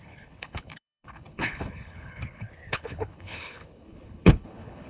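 Scuffs, rustling and light clicks of someone moving about beside a car, broken by a short dropout about a second in. One sharp knock near the end is the loudest sound.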